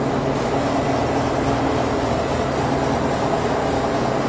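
Steady mechanical hum of running refrigeration equipment: an even drone with several low steady tones and no breaks or changes.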